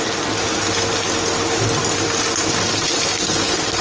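Oil sizzling steadily around a thin maida roti shallow-frying in a pan, with scattered crackles and a sharper pop about two and a half seconds in.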